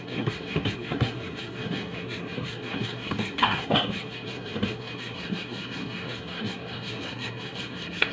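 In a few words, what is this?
hacksaw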